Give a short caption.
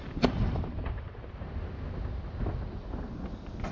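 Aerial firework shells bursting.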